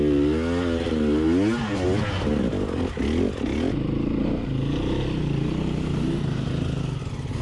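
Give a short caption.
Enduro dirt bike engines, among them a KTM 300 EXC two-stroke, revving up and down in repeated bursts of throttle on a steep climb.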